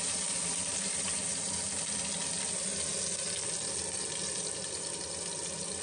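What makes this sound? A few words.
frying food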